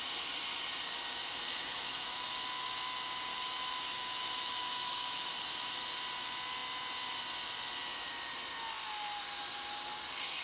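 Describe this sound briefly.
Homemade tin-can jet turbine running on its test stand: a loud, steady rush with a whine from the spinning rotor.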